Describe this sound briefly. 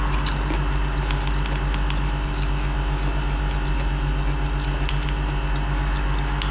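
Mouth sounds of chewing corn kernels, with scattered small clicks of a plastic spoon picking kernels out of a tin can, over a steady low hum.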